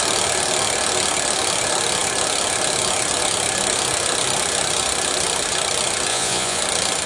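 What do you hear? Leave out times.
Shimano Deore FH-M525 rear hub freewheeling as the wheel spins in a jig: a fast, steady buzz of the freehub pawls clicking over the ratchet. It slows and softens slightly as the wheel spins down.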